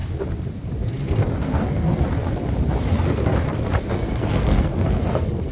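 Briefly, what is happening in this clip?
Wind buffeting the microphone: a loud, irregular, low rumble with no steady tone.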